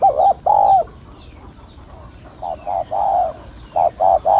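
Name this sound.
dove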